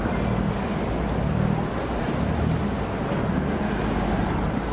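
Khlong Saen Saeb canal boat's engine idling at the pier: a steady low rumble with a wash of water and wind noise over it.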